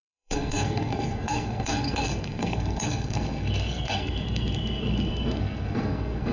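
Metal utensils clinking against cookware during cooking: about six sharp clinks in the first four seconds, one followed by a brief ringing tone, over a low steady hum.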